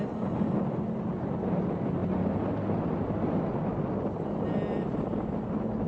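Steady wind rumble buffeting the camera microphone, with two short pitched sounds, one right at the start and one about four and a half seconds in.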